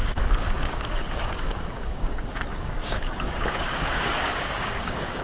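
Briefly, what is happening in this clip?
Small waves washing up and draining back over a pebble beach, with wind rumbling on the microphone.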